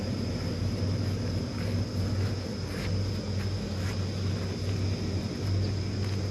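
Steady low hum of the electric blower fans that keep the inflatable Halloween figures up, with a thin, steady high-pitched tone above it and a few faint ticks in the middle.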